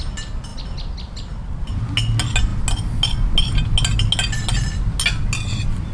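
Spoons clinking against plates and bowls at a meal, many quick clinks starting about one and a half seconds in. Before that, a quick run of short high chirps fades out.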